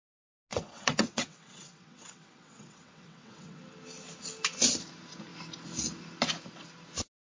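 Sharp knocks and scrapes of cardboard as a cat moves inside a cardboard cat house and pokes a paw out through the holes in its wall. A quick cluster of knocks comes about half a second in, the loudest knock near the middle. The sound cuts off suddenly before the end.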